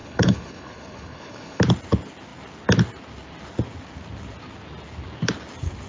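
Computer mouse clicks: about seven short, sharp clicks at irregular intervals, including a quick pair about two seconds in.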